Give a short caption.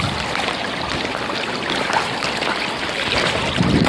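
Runoff water flowing in a shallow stream over gravel and stones, a steady rushing trickle, with a few louder bumps now and then.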